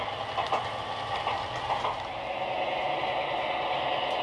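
Model locomotive's DCC sound decoder playing a diesel engine running steadily through its small speaker, a sound file built from a French locomotive with an engine of the same series as the Kestrel's. There is light irregular clicking from the model train's wheels on the track in the first two seconds.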